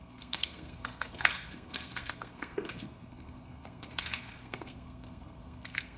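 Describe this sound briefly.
Fresh, plain pressed-powder blocks crushed by hand.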